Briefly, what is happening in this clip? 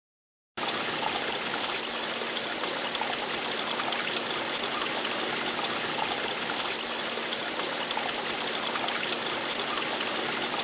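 A person's breath: a series of about seven heavy sighing exhales, each starting sharply and fading away.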